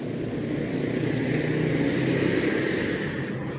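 Commuter train running along the tracks just out of view: a steady low rumble with a hiss that swells to its loudest about one and a half to two and a half seconds in and then eases.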